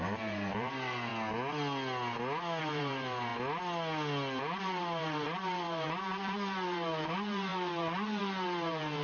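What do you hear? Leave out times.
Suzuki Satria two-stroke engine, bored out to 133cc with a custom 8-port block, revved over and over with an aftermarket silencer.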